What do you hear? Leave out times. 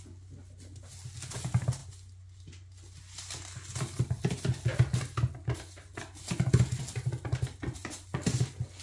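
Bengal kitten scampering and pouncing on a granite countertop: irregular flurries of paw taps and claw scrabbles on the stone, mixed with the teaser toy knocking and rustling, over a low steady hum.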